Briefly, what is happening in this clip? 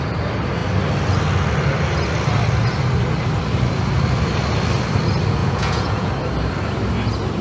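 Prevost coach bus driving over the railroad crossing.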